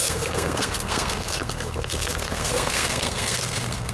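Annex canvas being handled and rustled as the draught skirt's zip ends are lined up, with irregular short crinkles and crackles from the fabric.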